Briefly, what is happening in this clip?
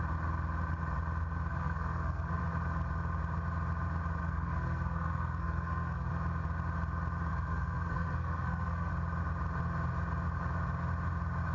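Single-engine light aircraft's piston engine and propeller heard from inside the cockpit in cruise: a loud, steady, unchanging drone.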